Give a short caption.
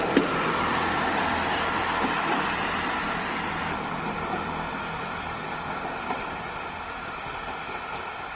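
Class 166 Networker Turbo diesel multiple unit pulling away and passing close by.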